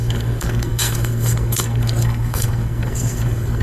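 Trading cards being handled and set down on a table: a few scattered light clicks and ticks over a steady low hum.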